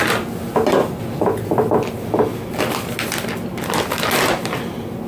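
Plastic bag of ravioli crinkling and rustling in irregular crackly bursts as the ravioli are pulled out and handled. It stops a little after four seconds in.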